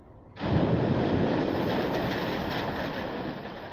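A huge mass of roof-edge ice dam and icicles breaking off a building and crashing down: a sudden loud rumbling crash about half a second in that goes on for over three seconds, slowly fading.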